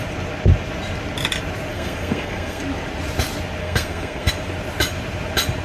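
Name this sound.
chopsticks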